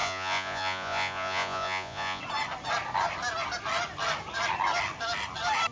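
A flock of flamingos honking, many calls overlapping in a dense, rapid chorus that stops abruptly about five and a half seconds in.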